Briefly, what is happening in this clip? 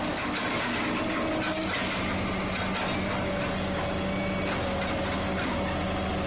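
Hitachi hydraulic excavator's diesel engine running with a steady hum while the boom and bucket are raised and swung.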